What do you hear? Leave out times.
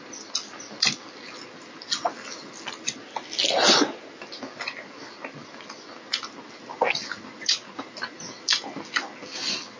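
A person eating rice and curry by hand, close-miked.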